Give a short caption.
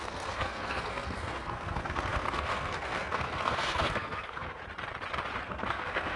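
Wind rushing over the microphone from a moving car, with road and traffic noise beneath, the rush surging and easing in gusts.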